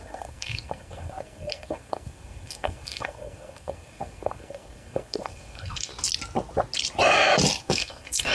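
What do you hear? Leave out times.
Close-up mouth sounds of drinking iced green tea from a large glass mug: small clicks and swallows.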